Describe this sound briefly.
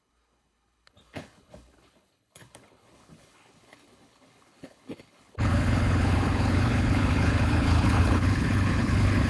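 ATV engine running steadily while riding down a dirt trail.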